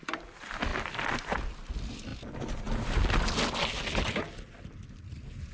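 A mountain bike riding off over a rough grass and dirt trail: clicks, rattling and tyre noise with a low rumble, loudest about three seconds in and dropping away about four seconds in.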